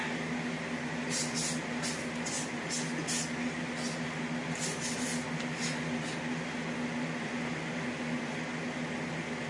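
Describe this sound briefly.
Steady low electrical hum of a small room.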